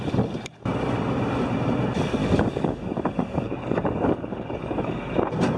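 A fishing boat's engine running under steady wind and sea noise, with scattered knocks and clatter on deck. The sound drops out briefly about half a second in, then resumes.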